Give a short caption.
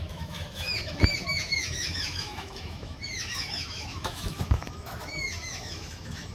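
Caged rose-ringed parakeets calling in three bursts of quick, repeated shrill chirps, with a couple of soft knocks in between.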